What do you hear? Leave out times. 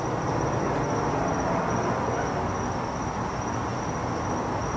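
Steady high-pitched insect trilling, typical of crickets at night, over a low steady rumble of background noise.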